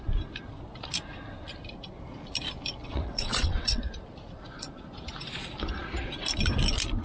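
Metal climbing gear clinking: carabiners and quickdraws on a harness jangle and click irregularly as the rope is handled and clipped. Low rubbing and knocking come in toward the end.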